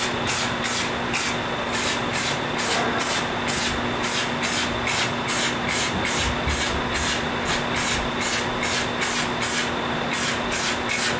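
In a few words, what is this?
spray can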